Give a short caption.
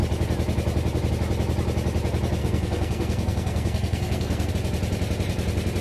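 A boat's engine running steadily with a fast, even chugging and a low hum.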